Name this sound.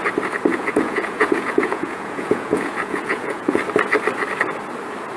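stirring stick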